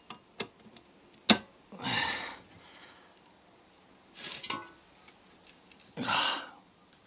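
Hand tools working on the metal of a 1930s Ransomes Atlas Mk1 reel mower: a few light clicks and one sharp metallic knock about a second in. Between them come three short breathy noises.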